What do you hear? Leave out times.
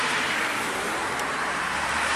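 Car on a road.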